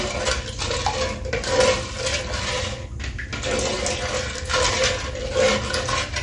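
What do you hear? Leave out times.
Water swishing and sloshing in a large metal stock pot as it is stirred continuously with a spoon, dissolving salt for a fiber-reactive dye bath.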